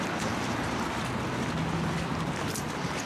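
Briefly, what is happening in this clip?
Street traffic: cars driving past in a steady rush of noise, with low engine hum that swells and fades as vehicles go by.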